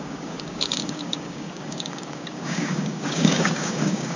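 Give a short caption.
River-bank outdoor noise: flowing river water and wind on the microphone.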